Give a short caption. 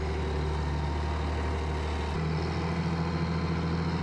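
The HSM 904 skidder's 6.7-litre, 150 hp diesel engine running steadily.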